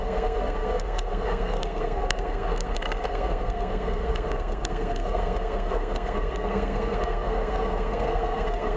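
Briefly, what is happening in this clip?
Steady wind rush and road rumble from a road bike rolling at speed, carried through a handlebar-mounted camera, with scattered small knocks as the tyres hit cracks and bumps in the asphalt.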